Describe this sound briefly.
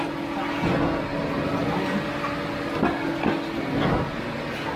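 A steady engine hum runs throughout, under the scraping and knocking of concrete finishing tools.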